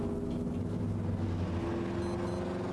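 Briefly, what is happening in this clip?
Rally car engines revving hard as the cars pass on the stage, the engine note climbing and dropping again and again with the gear changes.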